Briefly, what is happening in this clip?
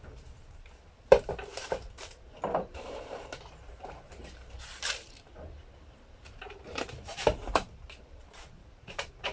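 Plastic moisture-absorber tubs and lids handled on a tabletop: a string of sharp plastic clicks and knocks.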